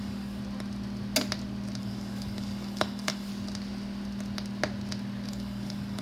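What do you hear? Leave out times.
A steady 200 Hz sine test tone from a test record, played back through an Ortofon Concorde MK II Club turntable cartridge, with a few sharp clicks over it.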